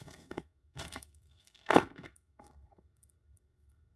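Handling noise: a few short rustling, scraping bursts as small items are moved on a cloth-covered table, the loudest about two seconds in.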